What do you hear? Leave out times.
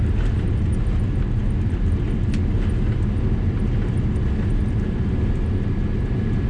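Cabin noise of a Boeing 787-8 in its landing rollout, ground spoilers up.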